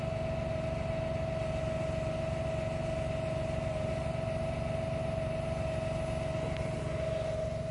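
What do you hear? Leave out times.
An engine running steadily at an even speed, with a constant mid-pitched whine over its low pulsing.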